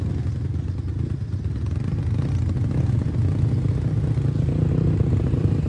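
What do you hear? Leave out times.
Dirt bike engine running steadily at road speed, with wind rushing over the microphone.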